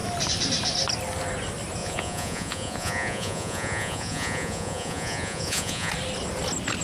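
Birds calling in rural outdoor ambience: short chirps and quick trilling runs, over a low steady background hum, with a few sharp clicks.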